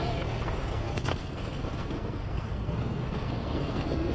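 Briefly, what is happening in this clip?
Electric dirt bike with a QS138 brushless motor ridden on a trail: a steady rumble of wind and rough ground, with a faint motor whine that rises and falls in pitch.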